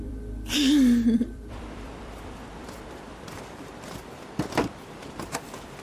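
A woman's short, wordless vocal sound, a murmured 'mm' with a bending pitch, about half a second in. After it comes faint ambience with a few soft knocks.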